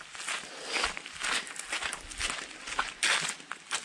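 Footsteps of a person walking on a gravel and block-paved path, about two steps a second, with one louder step a little after three seconds in.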